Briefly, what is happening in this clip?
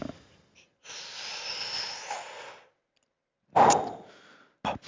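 A man's frustrated huffs, sighs and snorts, a string of separate breathy bursts.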